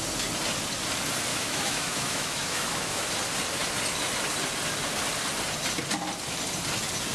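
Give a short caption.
Steady din of machinery on a motor stator production floor, a dense mechanical hiss and clatter.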